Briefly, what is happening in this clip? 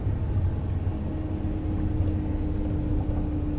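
Moving bus heard from inside: a steady low rumble of engine and road noise.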